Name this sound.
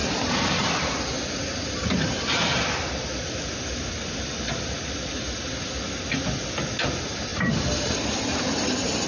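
steam locomotive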